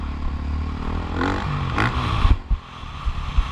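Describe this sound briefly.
Motocross bike engine revving up and falling back again and again as it is ridden hard round a dirt track, with a steady rumble of wind on the microphone.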